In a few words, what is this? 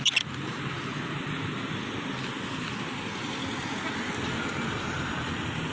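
motorcycle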